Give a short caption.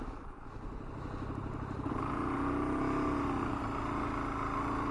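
Suzuki DR-Z400S single-cylinder four-stroke engine running while riding, its pitch rising and falling with the throttle.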